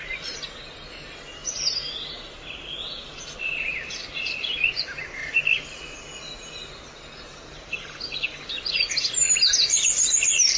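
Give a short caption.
High-pitched bird-like chirping and rapid trills. They come in three bouts.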